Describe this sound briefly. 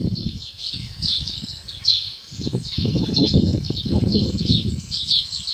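A large flock of small birds chattering all at once in a tree: a dense, unbroken stream of quick high chirps.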